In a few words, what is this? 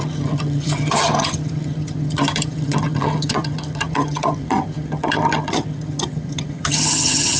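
toy motor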